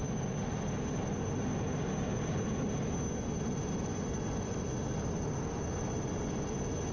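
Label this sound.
aircraft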